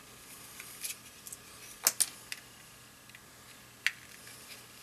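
Small sharp clicks and ticks of a precision screwdriver working tiny screws out along the edges of a cell phone's casing, the loudest pair about two seconds in and another click about four seconds in, over a faint steady low hum.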